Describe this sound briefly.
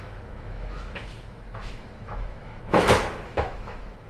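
Soft thuds and scuffs from a rolled rug being laid out and kicked flat on a hard floor.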